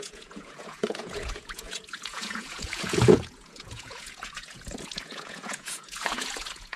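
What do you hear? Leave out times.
Water poured from a plastic bottle, trickling and splashing in two main spells, the first the longer and louder.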